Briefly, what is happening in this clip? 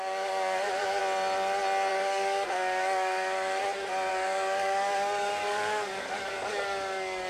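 Motorcycle engine running at steady high revs.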